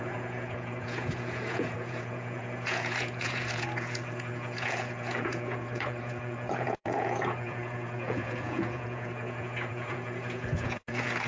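Plastic wrapping and bubble wrap crinkling and rustling in short, irregular bursts while blender parts are handled and unpacked, over a steady low hum.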